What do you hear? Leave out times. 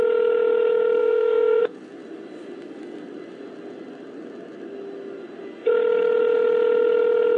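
Telephone ringback tone heard down the phone line.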